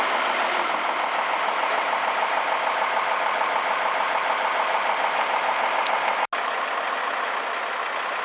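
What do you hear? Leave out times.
Heavy-equipment diesel engine running steadily.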